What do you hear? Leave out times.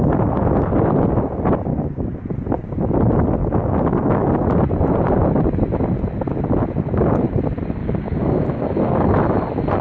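B-52H Stratofortress's eight turbofan engines at takeoff power.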